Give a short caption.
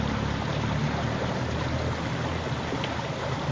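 Water of a small, narrow stream flowing steadily, a constant rushing and trickling.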